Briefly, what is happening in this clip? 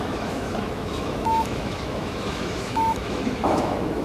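Mobile phone keypad beeping as keys are pressed: five short beeps of one pitch at uneven intervals, over faint room noise.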